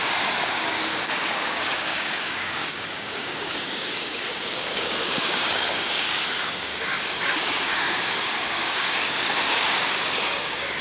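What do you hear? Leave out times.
Small sea waves washing onto a sandy beach.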